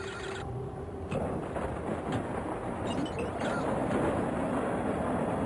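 Short computer bleeps, then from about a second and a half in a recorded creature's screech played back amplified through a computer, a harsh, noisy cry that grows louder.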